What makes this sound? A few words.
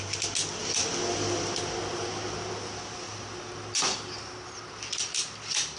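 crossbow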